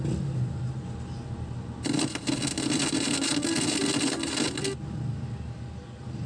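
Sakura AV-3500 amplifier's speaker giving a low steady hum. About two seconds in, a loud burst of test signal comes through as a probe is touched to the equalizer board; it lasts about three seconds and cuts off suddenly. This is signal tracing through the equalizer stage to find where the sound turns scratchy and distorted.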